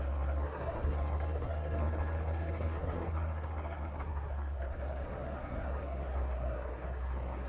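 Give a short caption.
Go-kart engine heard from the driver's seat, running under throttle over a heavy low rumble, its note rising and falling as the throttle is worked on and off.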